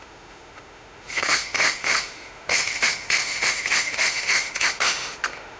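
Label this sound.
wire brush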